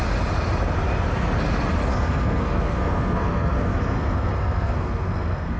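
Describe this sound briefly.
2014 Jeep Grand Cherokee EcoDiesel's 3.0-litre V6 turbodiesel, fitted with a K&N air cleaner and CXR intercooler piping, heard from inside the cabin while driving.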